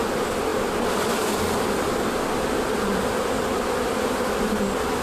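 Many honey bees flying around hive entrances, a steady buzzing hum.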